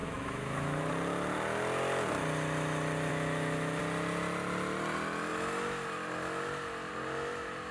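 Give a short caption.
Dodge Challenger's engine revving hard through a burnout.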